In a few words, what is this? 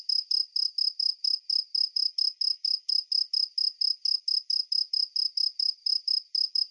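cricket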